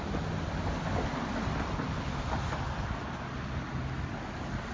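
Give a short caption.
Wind buffeting the microphone in a low, uneven rumble, over a steady hiss of car traffic on the road.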